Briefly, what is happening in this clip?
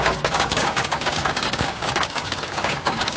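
Hail and heavy rain pelting the windscreen and roof of a moving car, heard from inside the cabin as a dense, unbroken patter of hard impacts.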